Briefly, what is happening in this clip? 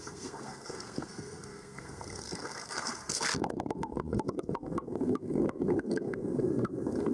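Wind buffeting the microphone over open sea.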